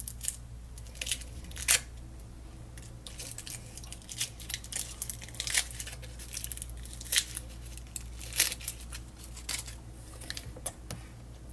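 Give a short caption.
Candy wrapper crinkling and tearing as it is unwrapped by hand, in irregular sharp crackles.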